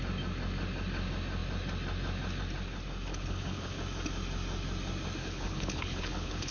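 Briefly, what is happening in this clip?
A 1997 Ford F-250's 7.3-litre diesel engine running at low speed, heard from inside the cab as a steady low drone, with a few light clicks over it.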